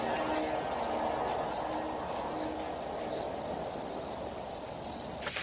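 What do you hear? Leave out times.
Night crickets chirping in a regular pulse over a steady high trill.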